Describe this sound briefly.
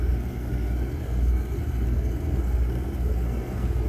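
Beckett oil burner on a furnace firing with a steady low hum, still running and not faulting out.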